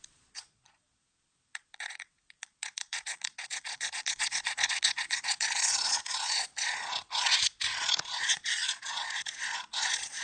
Sound effects > Objects / House appliances
Match Strike on Box – Lo-fi Sound
This snippet captures the abrasive sound of a match being struck against its box, recorded with an older mobile phone. The lo-fi quality adds a raw, repetitive scratch that creates a sharp, unpleasant texture, followed by a quick puff as the match is extinguished. Perfect for adding an irritating, tactile element to your projects.